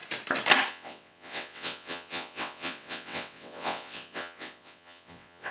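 A deck of tarot cards being shuffled in the hands: a rapid run of card clicks, several a second, that stops about five seconds in.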